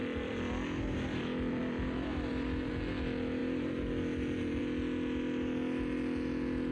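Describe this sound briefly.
Farm tractor diesel engine run flat out under load, pulling a weight-transfer sled.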